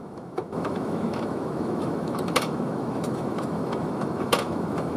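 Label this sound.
printer parts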